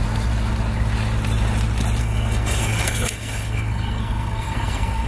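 Steady low hum of outdoor background noise, broken by a single sharp click a little over three seconds in; a faint thin steady tone comes in near the end.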